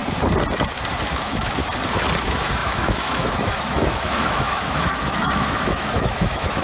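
A 100 hp alpine tractor running under load, driving a Seppi mulcher that is tearing up and shredding gorse bushes, roots included. Irregular cracks and snaps of woody stems sound over the steady rumble.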